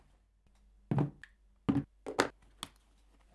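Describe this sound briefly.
Gear being handled and packed into a canvas shoulder bag on a desk: a long series of separate clicks, knocks and thunks, with a few longer rasping zip sounds.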